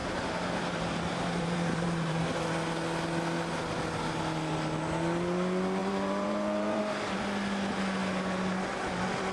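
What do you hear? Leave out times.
Motorcycle engine ridden hard through a run of bends, its pitch climbing and falling in sweeps as the throttle is opened out of corners and closed into them.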